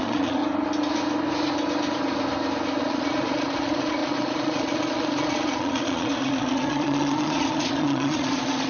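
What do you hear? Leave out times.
Electric drain-cleaning machine running steadily with a strong even hum, its spinning spiral cable working inside a clogged floor drain. The cable gives occasional short rattles.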